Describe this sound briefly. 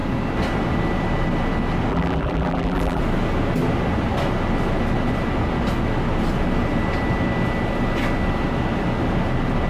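Steady rushing of a commercial gas range burner and kitchen noise, growing slowly louder as a small aluminium saucepan of water comes to a boil. A few short metal clicks and clinks sound here and there.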